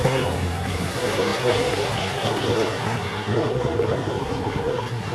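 Street traffic dominated by small motor-scooter engines running close by, a steady low hum with a higher engine note that swells and fades a few times.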